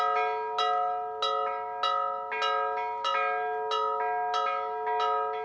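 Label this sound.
church bells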